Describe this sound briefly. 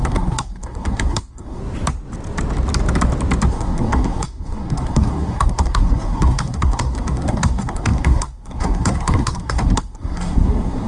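Fast typing on a computer keyboard: keystrokes clicking in quick runs, broken by several short pauses.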